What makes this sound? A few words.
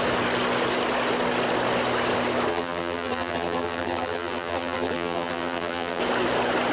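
flowing water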